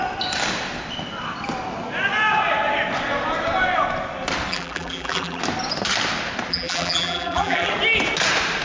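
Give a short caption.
Indoor ball hockey play on a gym floor: repeated sharp clacks of sticks hitting the ball and the floor, echoing in the hall, with players' voices calling out at times.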